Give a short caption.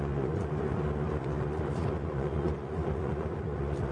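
Steady cabin noise of an Airbus A320 in the climb, heard from a seat beside its IAE V2500 turbofan: a deep, even rush of engine and airflow with a steady low hum running through it.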